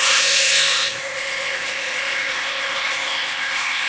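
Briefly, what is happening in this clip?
Handheld cordless electric air duster and vacuum running in vacuum mode at its lowest setting, a brush nozzle sweeping a laptop's cooling fan.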